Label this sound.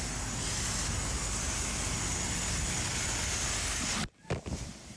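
pressure washer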